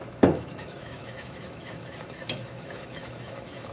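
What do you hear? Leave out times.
Wire whisk stirring a bubbling, cornstarch-thickened brown sauce in a stainless steel pot, with a steady sizzling hiss.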